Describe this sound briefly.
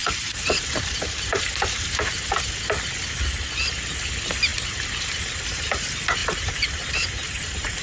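Chopped onion frying in hot oil in a pan, sizzling and gradually fading, while a spatula stirs it with repeated clicks and scrapes against the pan.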